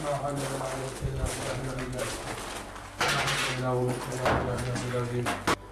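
Indistinct speech-like voice with a short loud burst of hiss about three seconds in and a single sharp knock near the end.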